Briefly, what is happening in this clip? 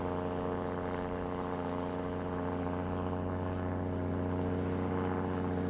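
Heavy diesel engine of earthmoving equipment running steadily.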